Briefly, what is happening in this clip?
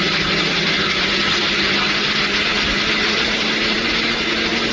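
An airliner's jet engines at taxi power, heard from inside the cabin: a steady rumble and hiss with a faint tone that slowly rises in pitch.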